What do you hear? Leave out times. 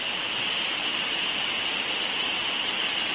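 Steady rush of water from a rocky stream cascading down toward a waterfall.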